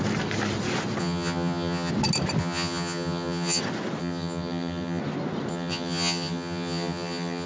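A few sharp metallic clicks and clinks of hand tools at a motorcycle's oil drain bolt, the two loudest about two and a half and three and a half seconds in, over a faint steady background hiss.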